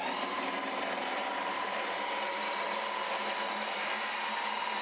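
PowerMate L-1 stair-climbing hand truck's electric lift motor driving its screw drive, raising the lift carriage up the mast. A steady whine that starts abruptly just after the beginning.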